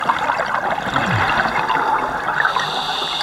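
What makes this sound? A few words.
underwater ambience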